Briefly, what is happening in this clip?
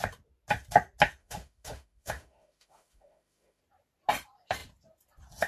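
Knife chopping food on a cutting board in quick runs of strokes with short pauses between runs.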